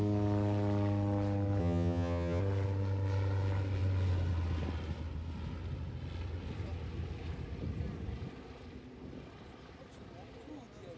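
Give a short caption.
Antonov An-2 biplane's nine-cylinder Shvetsov ASh-62IR radial engine and propeller at takeoff power, growing louder as the aircraft climbs out past.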